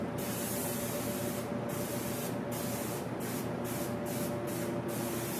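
Airbrush spraying paint with a steady hiss, broken by several brief gaps from about one and a half seconds in, over a faint steady hum.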